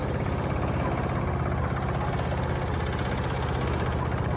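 Hand tractor's engine running steadily with a fast, even beat while it pulls a loaded trailer along a dirt road.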